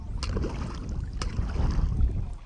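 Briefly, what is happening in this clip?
Wind rumbling on the microphone over small waves lapping at a rocky lakeshore.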